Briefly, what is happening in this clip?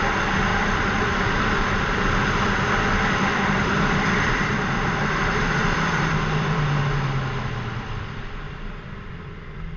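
Kawasaki Z1000SX's inline-four engine running at steady cruising speed under a rush of wind noise.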